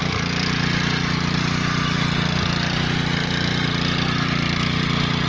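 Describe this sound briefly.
Small petrol engine of a walk-behind rotary tiller running steadily under load, its tines churning through soil.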